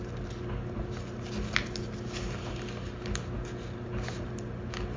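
A sheet of paper being folded and creased by hand: soft rustling with a few faint, sharp crackles as the folds are pressed down, over a low steady room hum.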